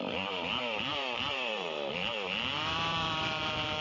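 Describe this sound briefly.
Mini chainsaw cutting into a rubber tree trunk, the engine revving up and down again and again.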